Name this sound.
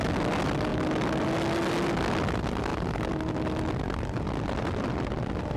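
motorcycle engine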